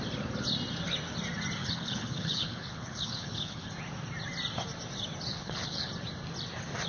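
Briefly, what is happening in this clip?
Many small birds chirping continuously in quick, overlapping chirps, over a steady low rumble.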